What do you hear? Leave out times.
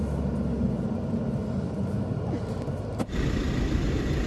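Car cabin noise from a car moving slowly: a steady low engine and tyre rumble.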